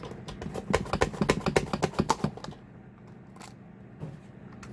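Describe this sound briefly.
Cucumber pushed rapidly back and forth across a plastic mandoline slicer's blade, a quick run of clacking slicing strokes.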